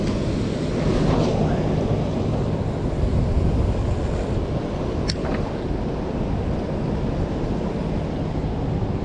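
Wind rumbling on the microphone over the sound of moving water, steady with no clear pitch. One sharp click about five and a half seconds in.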